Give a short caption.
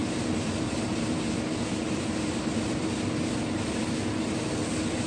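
Vacuum cleaner running steadily, with an even rushing sound over a low drone, as its hose nozzle is drawn across the face of a foam mattress.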